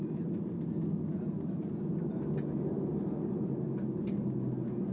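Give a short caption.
Steady low rumble of a Boeing 737-300's engines and airflow heard inside the passenger cabin as the airliner taxis after landing, with a few faint clicks.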